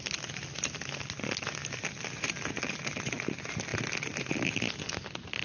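A plastic bag crinkling and rubbing against the phone, with irregular crackles and clicks of handling noise while walking; the sound cuts off abruptly near the end.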